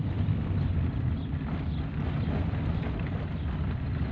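A car driving, heard from inside the cabin: a steady low rumble of engine and tyres on a dirt track.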